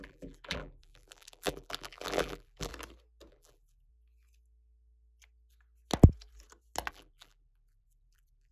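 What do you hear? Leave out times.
Plastic piping bag of soft orange clay being squeezed and peeled open by hand.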